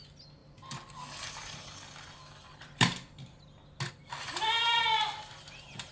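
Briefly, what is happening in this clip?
Small plastic clicks and taps as a plastic toy airplane is pried apart with a small screwdriver.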